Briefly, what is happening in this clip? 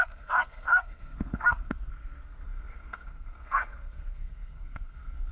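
Small terrier yipping in quick, short, high barks that come in clusters, over a low steady rumble.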